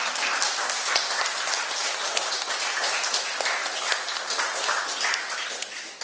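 Small audience applauding, many hands clapping at once, tapering off near the end.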